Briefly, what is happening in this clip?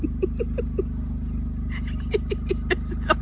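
A horse working its lips and tongue, giving a run of short wet smacking clicks, over a steady low motor hum.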